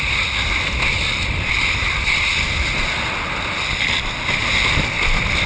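Wind rushing over a chest-mounted GoPro's microphone while a kiteboard skims across choppy sea, with a steady hiss of water, a rumble and one brief louder bump near the end.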